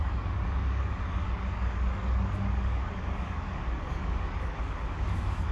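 Steady low rumble with a hiss above it, unbroken and with no separate event standing out: outdoor background noise.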